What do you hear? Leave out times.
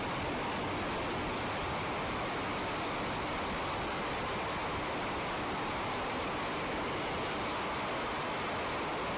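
Steady wind rushing over the camera microphone of a motorcycle at road speed, with the Honda CBR250R's engine running faintly underneath.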